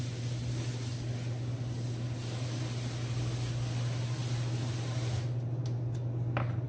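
A steady hiss that starts abruptly and cuts off sharply about five and a half seconds in, over a steady low hum, followed by a few light clicks near the end.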